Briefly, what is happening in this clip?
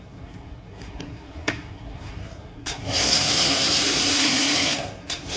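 Electric pressure washer running: the motor and pump hum under the hiss of the spray gun's jet.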